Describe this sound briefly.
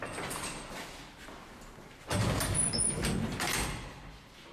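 Vintage traction elevator car travelling in its shaft.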